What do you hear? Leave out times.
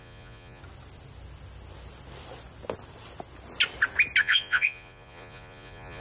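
Stripe-throated bulbul singing.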